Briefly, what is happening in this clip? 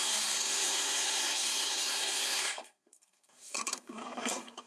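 A few light clicks.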